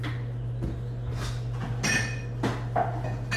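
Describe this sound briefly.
Clinks and knocks of glass jars and dishes being moved about in a kitchen cupboard while a salt jar is fetched.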